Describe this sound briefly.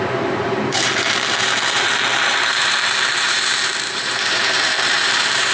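Stick-welding arc of a 6010 electrode running an uphill root pass on pipe.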